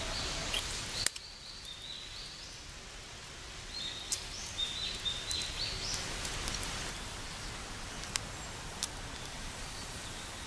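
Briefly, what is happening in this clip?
Bacon strips sizzling on a wire grill over hot embers, with scattered sharp pops and crackles. A bird sings two short runs of stepped whistled notes in the background.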